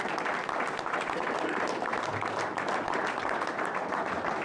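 A room of people applauding: many hands clapping in a dense, steady patter.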